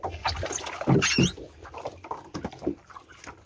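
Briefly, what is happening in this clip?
Fish being handled in a fibreglass boat: scattered knocks, scrapes and brief squeaks as the catch is picked up and moved.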